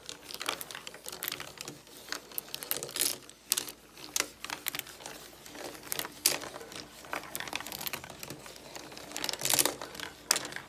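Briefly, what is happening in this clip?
Steel marbles rolling and clacking along the tracks of a laser-cut wooden marble coaster, with its wooden gears and marble lift clicking as it runs: a steady stream of irregular sharp clicks and clatters.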